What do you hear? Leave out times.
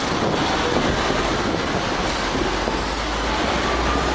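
Hong Kong double-decker tram running along street track, heard from on board: a steady rumble and rattle of the car on the rails, with a faint whine rising in pitch now and then and city traffic around it.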